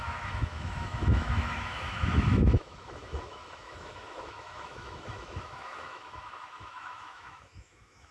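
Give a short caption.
Street traffic.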